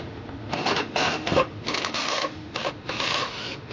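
Tools and hardware being handled under the car: about seven short rattling, scraping bursts in quick succession, with brief gaps between them.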